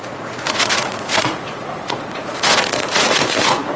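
Brief bursts of rustling and handling noise in two clusters, the first about a second in and a louder one about three seconds in.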